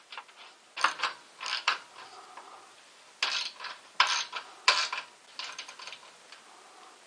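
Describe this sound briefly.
A ratchet clicking rapidly as the nut is run down onto a new dryer drum roller's shaft.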